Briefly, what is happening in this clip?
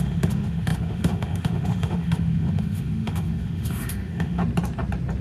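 Pen writing on a paper planner page and hands handling paper: many small scratches and light taps, over a low steady hum.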